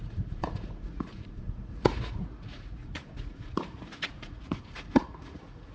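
Tennis ball knocks on a clay court, bounces and racket strikes: about seven sharp, isolated pops at uneven spacing, the loudest about two seconds in and again near five seconds, over a low outdoor rumble.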